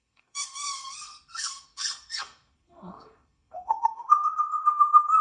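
African grey parrot calling: a run of short, wavering squeaks about half a second in, then a long squeak that rises in pitch and holds steady.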